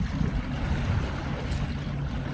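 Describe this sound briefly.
Small sea waves washing and lapping against shoreline rocks.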